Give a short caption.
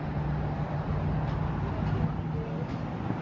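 Street traffic.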